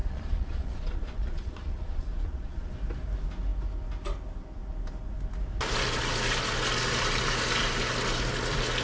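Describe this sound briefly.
Compact twin-tub washing machine's spin dryer running with a steady motor hum, while water rushes out through its drain tube into a bucket.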